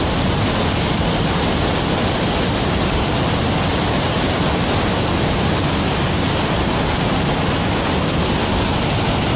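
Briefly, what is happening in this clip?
Water pouring steadily over a low concrete weir into a shallow stream pool, a continuous even rush.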